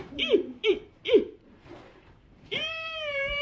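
A high-pitched human voice laughing in a few short bursts, then about half a second in near the end a long, held high-pitched vocal cry that drops in pitch as it ends.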